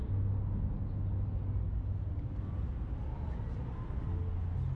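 Road traffic: a vehicle engine running steadily with a low hum, over general street noise.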